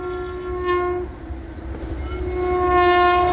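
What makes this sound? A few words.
train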